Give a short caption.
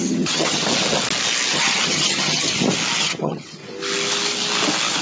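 Small gas engine of lawn-care equipment running, a steady hiss of cutting or blowing over the engine's hum, changing abruptly a few times.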